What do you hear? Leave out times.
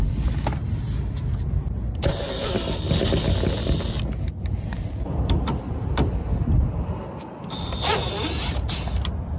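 Cordless power driver with a socket extension running in several short whirring bursts, spinning out the screws that hold the bumper cover.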